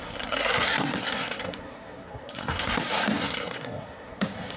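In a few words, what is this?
fireworks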